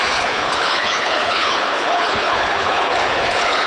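A basketball being dribbled on a hardwood court, heard over the steady noise of the crowd in the arena.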